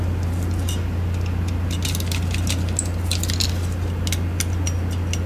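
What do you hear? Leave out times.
Light clicks and taps of small plastic mouse-shell parts and tiny screws being handled and fitted, coming in scattered clusters over a steady low hum.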